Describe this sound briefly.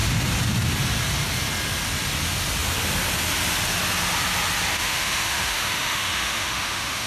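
Thunder rumbling over steady rain.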